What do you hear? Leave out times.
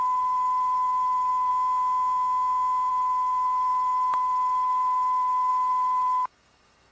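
Broadcast test tone sounding with the colour bars.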